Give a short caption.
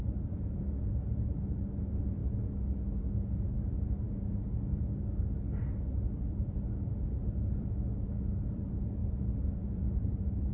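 Steady low rumble and drone of a container ship's engine and machinery while underway, with a constant hum running through it.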